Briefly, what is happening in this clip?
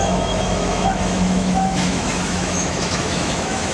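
Freight train passing close by.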